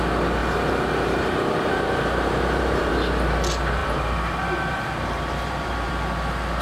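Lifting seat of a Keihan 5000 series car moving up into its ceiling stowage, a steady mechanical hum over the car's standing equipment noise. The hum eases about three seconds in, with light clicks near the middle and near the end.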